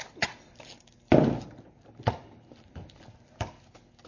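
A basketball thumping on a concrete driveway: several separate bounces about a second apart, the loudest and heaviest about a second in.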